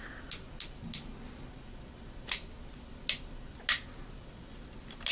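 Cimarron 1858 New Army single-action revolver in .45 Colt being worked by hand: about eight sharp metallic clicks at uneven intervals as its hammer and cylinder are operated, the loudest near the middle and near the end.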